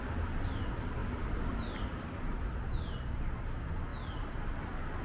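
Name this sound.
street ambience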